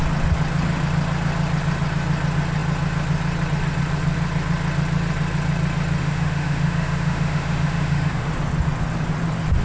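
A Mazdaspeed 3's turbocharged 2.3-litre four-cylinder engine idling with a steady low hum. There are a few low bumps near the end.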